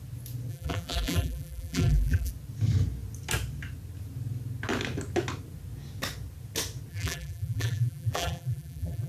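Plastic Lego Duplo figures and pieces being handled and set down on a Duplo baseplate: a dozen or more irregular sharp clicks and taps, the loudest a little over one and a half seconds in and near the end.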